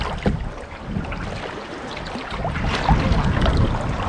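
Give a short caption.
Kayak paddle strokes dipping and splashing in the water, with small splashes around the hull. Wind buffets the deck-mounted microphone.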